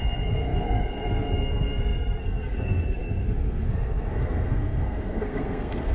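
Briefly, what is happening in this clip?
Electric skateboard motor whine, rising and falling in pitch with speed, over a heavy low rumble of wind on the helmet-mounted microphone and wheels rolling on the pavement.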